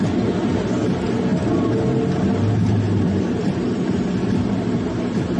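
Steady vehicle noise heard from inside a car's cabin: a car engine idling with the low hum of surrounding traffic.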